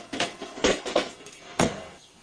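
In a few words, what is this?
firecrackers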